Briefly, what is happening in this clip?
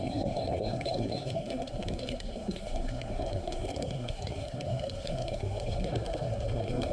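Muffled underwater rushing and bubbling from a scuba diver's regulator exhaust and the moving water, heard through a camera's waterproof housing.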